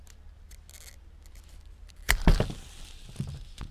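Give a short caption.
Pruning shears snipping and crunching through the fleshy stem of an Echeveria pallida succulent: a run of small crisp clicks.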